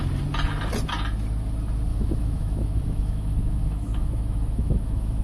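Mini excavator's diesel engine running steadily as its arm lifts a heavy load, with a short rushing noise about a second in.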